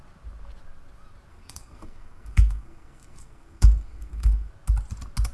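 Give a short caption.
Irregular clicking and tapping of a computer keyboard and mouse as settings are changed in software.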